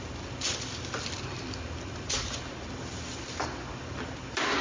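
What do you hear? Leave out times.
Kitchen equipment being handled at a bakery's deck oven: scattered clicks and knocks over a steady low hum.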